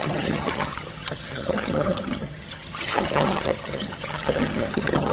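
Kayak paddling: a double-bladed paddle dipping and splashing into the water on alternating sides in a steady rhythm, about one stroke every second and a half. A brief rising-and-falling cry near the end is the loudest moment.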